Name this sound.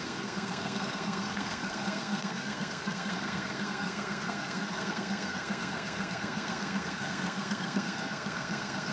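dough mixer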